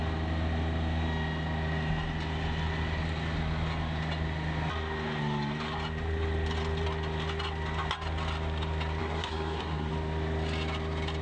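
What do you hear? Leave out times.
Scania R520's 16-litre V8 diesel running steadily under work.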